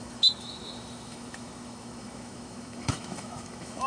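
A referee's whistle gives one short, steady blast about half a second in, signalling that the penalty kick may be taken. About three seconds in, the soccer ball is kicked once with a single sharp thud.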